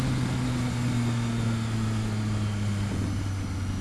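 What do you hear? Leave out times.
Triumph Street Triple 675's inline three-cylinder engine running under way.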